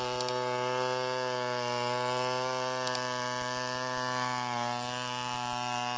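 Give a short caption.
Two-stroke chainsaw ripping a log lengthwise, running steady at full throttle under load.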